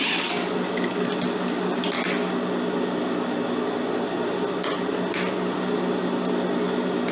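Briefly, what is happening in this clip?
Industrial sewing machine motor humming steadily while the machine is not stitching.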